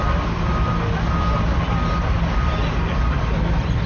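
A vehicle's reversing alarm beeping in a steady series of short, evenly spaced beeps, somewhat under two a second, fading out near the end, over a steady low engine rumble.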